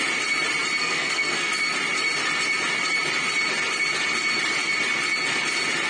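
Automatic power looms weaving insect-screen mesh, running with a steady, dense mechanical clatter and a constant high whine on top.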